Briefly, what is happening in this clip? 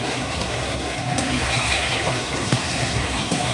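Sweet-and-sour sauce bubbling and sizzling as it reduces around chicken wings in a nonstick wok, a steady hiss.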